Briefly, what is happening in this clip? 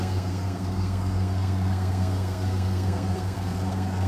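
Water splashing and hissing in a hot wok over a steady low hum.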